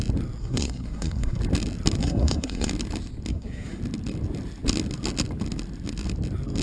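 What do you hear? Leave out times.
Mountain bike ridden along a dirt singletrack: a steady rumble of the knobby tyres on the trail, with frequent clicks and rattles from the bike over the bumps.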